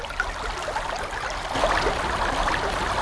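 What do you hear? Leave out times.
Creek water running steadily, a continuous trickling wash.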